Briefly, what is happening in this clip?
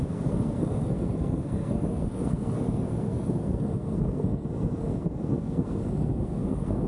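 Steady low rumble of a car driving along a road, road and wind noise, with a faint high whine slowly rising and falling in pitch.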